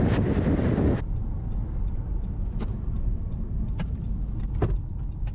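A car driving, heard from inside the cabin: loud road and wind noise at highway speed, which cuts off about a second in to a quieter low rumble of the car moving slowly, with a few faint clicks.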